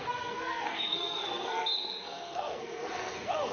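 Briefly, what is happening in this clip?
Echoing chatter and voices of spectators in a large gym.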